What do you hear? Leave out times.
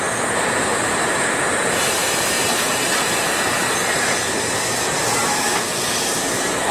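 Ohmi Railway 100-series electric train running along the station platform, with wheels clacking and squealing on the rails.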